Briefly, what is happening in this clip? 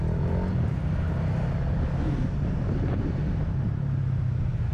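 Motorcycle engine running under way, heard from the rider's own bike, its note wavering up and down with the throttle over a steady rush of wind and road noise.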